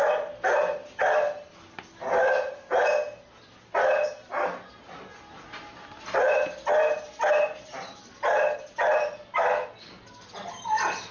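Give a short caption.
Belgian Shepherd puppies barking: many short, sharp barks of much the same pitch, in quick runs of three to five with brief pauses between.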